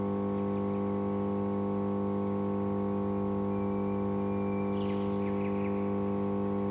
Morasko, campus of UAM univeristy - power station
recorded at the door of a power station. coarse buzz of a transformer. bird chirps echoing of a wall of a nearby building.